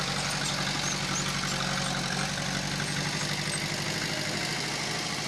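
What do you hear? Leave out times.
Diesel engine of heavy earthmoving equipment running steadily.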